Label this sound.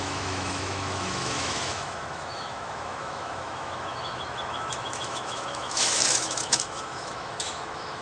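engine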